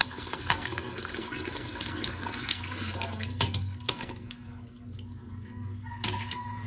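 Kitchen tap running into a stainless-steel sink, stopping about four seconds in, with sharp clicks of metal tongs against a bowl as chicken feet are handled.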